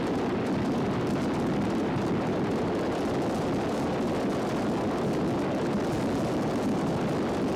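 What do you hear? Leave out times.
Fireworks display at its height: a dense barrage of shell bursts running together into one continuous loud rumble.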